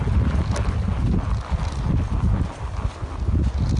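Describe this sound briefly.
Cattle mooing as the herd is driven across a pasture.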